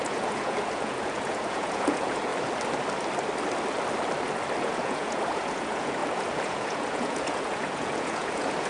River Drava near Varazdin - River flowing
Sounds of river Drava stream. Recorded with Zoom H2n (MS, on a small tripod near the sound source).